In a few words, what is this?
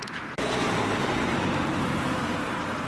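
traffic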